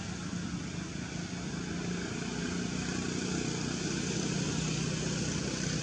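Steady low motor drone, dropping slightly in pitch about halfway through, over a constant hiss.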